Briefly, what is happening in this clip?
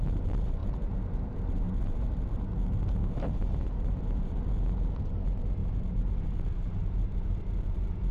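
Car interior noise while driving: a steady low rumble of engine and tyres heard inside the cabin.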